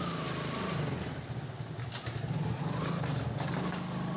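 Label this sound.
engine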